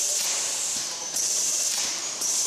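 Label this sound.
pneumatic conveyor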